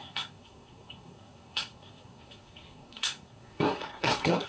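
Small sharp metallic clicks of split ring pliers working steel split rings off a plastic lure's hook hangers. There are single clicks about half a second, one second, one and a half and three seconds in, then a quick cluster of several near the end.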